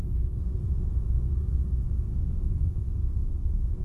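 Cockpit noise of a Cessna 172SP on short final: the four-cylinder Lycoming engine and propeller make a steady low rumble at reduced landing power.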